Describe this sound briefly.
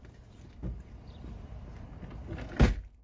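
Someone climbing across and out of a car.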